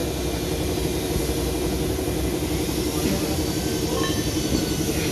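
A steady engine-like mechanical drone, a low even hum with a fast regular throb, like a motor running at idle.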